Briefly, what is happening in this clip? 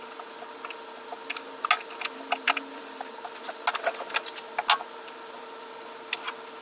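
Handling noises from fitting a cloth headliner inside a bare VW Beetle body: scattered light clicks and taps with a few sharper knocks.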